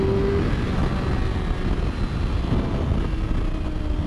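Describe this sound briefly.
Kawasaki ZX-6R 636's inline-four engine under way.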